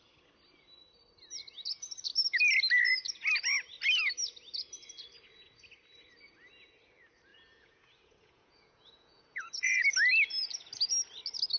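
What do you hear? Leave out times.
Common blackbird singing.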